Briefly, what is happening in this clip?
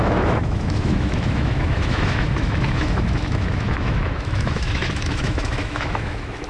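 Wind buffeting the microphone on a mountain bike speeding down a rough trail, with the bike rattling and knocking over the ground.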